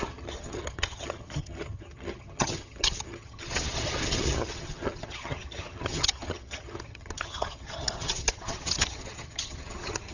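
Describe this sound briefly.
Shaved ice being bitten and chewed: dense, irregular crunching and crackling, with hands scooping and squeezing the loose ice.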